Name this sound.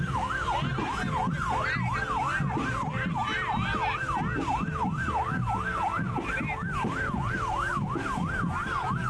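siren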